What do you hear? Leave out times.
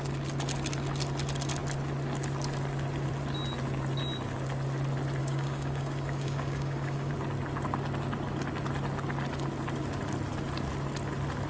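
Soup bubbling at a boil in a small stainless steel pot on an induction cooktop, over the cooktop's steady low hum.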